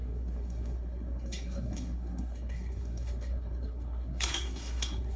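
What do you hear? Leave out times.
Eggs being tapped against the rim of a plastic mixing bowl and cracked open.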